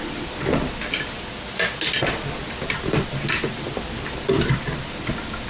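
Small, irregular plastic clicks and taps from an Intel stock CPU cooler's push-pin fasteners being turned and pressed toward the motherboard holes, the loudest about four and a half seconds in; the pins are not catching and the cooler will not seat.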